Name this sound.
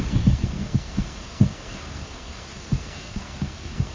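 cat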